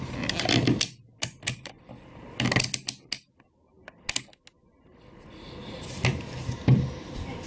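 Irregular sharp clicks and taps, some in quick clusters, with two heavier knocks near the end.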